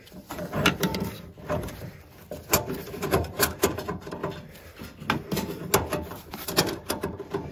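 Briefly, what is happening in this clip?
Tongue-and-groove pliers gripping and turning the brass fittings of a tub drain assembly: a run of irregular metal clicks, knocks and scrapes.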